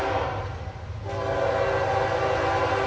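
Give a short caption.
Diesel freight locomotive's air horn sounding a grade-crossing warning: about eight long and short blasts with brief gaps, growing louder as the train nears, over the low rumble of the locomotive engines.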